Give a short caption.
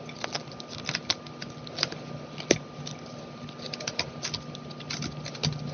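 Carving knife whittling a small piece of wood: an irregular run of short, crisp snicks as each shaving is cut, some coming in quick clusters, over a faint low hum.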